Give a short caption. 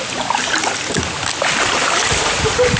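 Kayak paddles dipping into and splashing through calm river water in irregular strokes, with drips and occasional sharp clicks.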